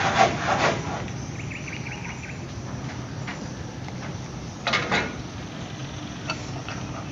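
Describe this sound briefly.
Handsaw cutting timber.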